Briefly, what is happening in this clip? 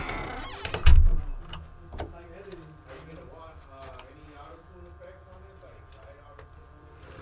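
A heavy door, plausibly the vocal booth's, swings shut: a short falling squeak.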